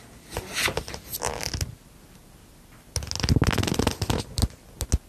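Handling noise on a phone's microphone: two scratchy, rustling bursts each about a second long, then two quick clicks near the end.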